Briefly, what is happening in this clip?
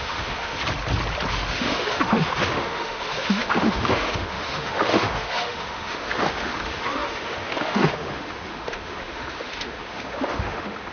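Fast, choppy river current rushing and splashing around a kayak's hull as it runs through moving water, with irregular splashes.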